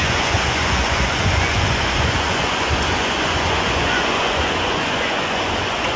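Ocean surf breaking and washing up the beach, a steady rushing noise, with wind gusting on the microphone as uneven low rumbles.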